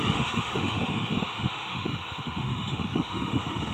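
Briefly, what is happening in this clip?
Kubota MU5501 tractor's four-cylinder diesel engine running under steady load while it pulls a rotary tiller through the soil. Irregular low rumbles of wind on the microphone run underneath.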